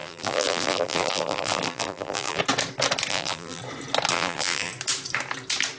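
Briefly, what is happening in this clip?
Filtered water streaming from a Sawyer Mini filter into a stainless-steel kitchen sink as the plastic bottle above it is squeezed by hand, played at double speed.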